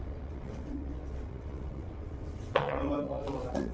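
Pool balls clacking together on a pool table as a shot is played, faint sharp clicks over a steady low hum. A short burst of a person's voice comes about three-quarters of the way in and is the loudest sound.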